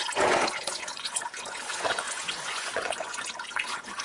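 Used engine oil trickling and dripping out of a loosened spin-on oil filter into a drain pan, with a brief louder splash about half a second in.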